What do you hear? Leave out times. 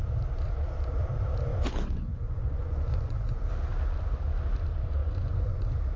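Steady wind rumble buffeting the microphone of a camera moving along a road, mixed with road noise and scattered light clicks.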